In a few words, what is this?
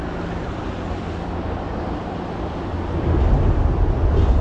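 boat motor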